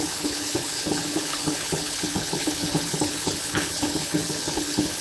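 Luqaimat dough balls frying in hot oil in a shallow pan, a faint steady sizzle with many small, irregular crackles and pops.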